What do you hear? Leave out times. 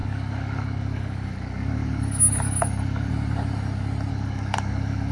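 Jeep Wrangler Willys engine running low and steady as it crawls down a rocky ledge.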